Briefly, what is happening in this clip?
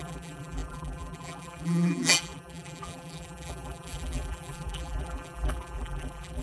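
Metal spoons clinking and scraping against a glass serving bowl and ceramic plates during a meal, with light scattered clicks over a steady low rumble.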